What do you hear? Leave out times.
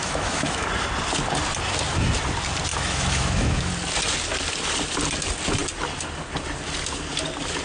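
Trek Farley fat bike being ridden on a trail, recorded by an onboard GoPro.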